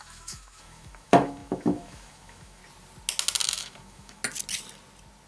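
Sharp ringing metal clinks from handling a brass clock movement and tools, two of them about a second and a half and one and a half seconds in. About halfway through comes a short hiss that fits a burst from a spray can of grease, followed by a smaller clink and hiss.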